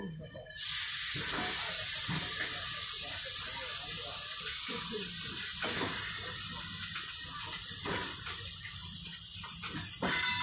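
Compressed air hissing from a passenger train's air brakes as the train starts to move. The hiss starts suddenly about half a second in and slowly fades, with a few light knocks from the slowly rolling coaches.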